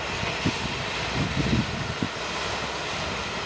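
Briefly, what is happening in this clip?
Diesel railcar pulling slowly into the station, its engine running steadily at low speed. Gusts of wind buffet the microphone several times.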